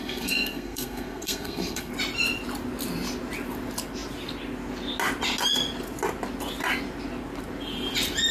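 Stainless steel bowls and plate clinking while curry is served onto rice by hand: four sharp clinks in quick succession about five to six and a half seconds in, over a steady low hum.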